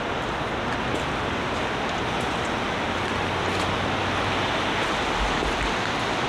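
Steady wash of downtown city street noise, mostly traffic, with a faint low hum in the middle and a few faint scattered clicks.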